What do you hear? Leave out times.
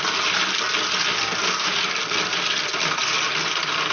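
Tap water running into a steel bowl of suso snails while a hand stirs them, with the shells clattering and rattling.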